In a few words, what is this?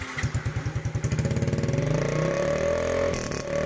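scooter exhaust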